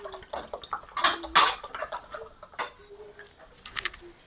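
Milk being poured into a measuring cup: a faint trickle with a few knocks about one and a half seconds in.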